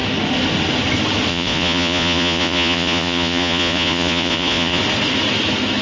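Chicken karahi sizzling and bubbling in oil and tomato gravy in a steel wok over a gas flame, a steady frying hiss. A short knock near the end, likely the spatula against the pan.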